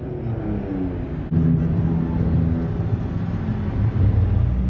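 Car engines running as cars drive slowly past at low speed. The engine note steps up suddenly and gets louder and deeper about one and a half seconds in, then holds steady.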